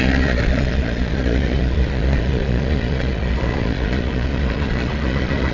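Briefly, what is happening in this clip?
Grain train's covered hopper cars rolling past close by, steel wheels running on the rails.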